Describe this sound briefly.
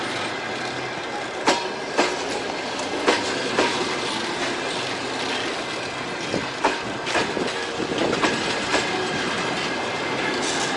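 Train cars rolling past on the track, wheels clacking sharply over the rail joints in irregular pairs over the steady running noise of the train.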